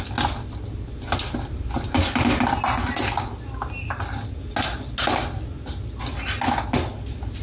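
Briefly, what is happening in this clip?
Metal kitchen tongs clicking together and tapping against a plastic container while tossing cut okra in a wet coating.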